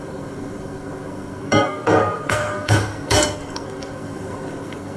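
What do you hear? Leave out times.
Eggshell tapped against the rim of a glass mixing bowl to crack it: sharp clinks, each with a brief glassy ring.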